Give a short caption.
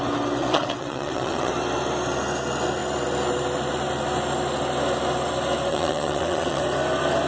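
Diesel engines of a Cat D6D crawler dozer and a JCB JS130 hydraulic excavator running hard together as the excavator helps the mired dozer crawl out of deep mud. A whine rises and falls in pitch, and the dozer's steel tracks give a few sharp clanks.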